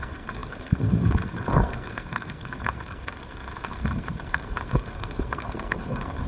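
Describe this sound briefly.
Underwater ambience picked up by a camera in a waterproof housing: faint crackling with scattered clicks and knocks.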